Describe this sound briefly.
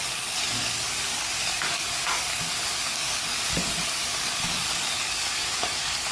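Sausages and onions frying in a pan with a steady sizzle. A few faint clicks come from a fork pricking the sausages so that they release their water.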